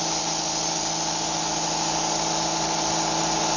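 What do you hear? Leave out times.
Gravity-feed automotive paint spray gun hissing as it lays a control coat of candy base colour on a car's hood, over a steady machine hum.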